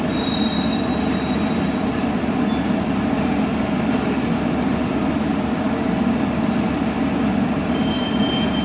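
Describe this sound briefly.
Freight train of tank cars rolling past with a steady low rumble.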